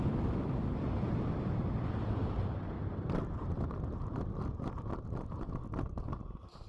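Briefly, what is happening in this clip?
Onboard audio from a Starmax P-51 Mustang RC model landing on grass. The steady rush of its running propeller and airflow fades as it rolls out.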